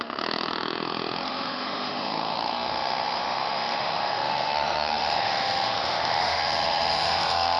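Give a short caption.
Moped engine pulling up to speed.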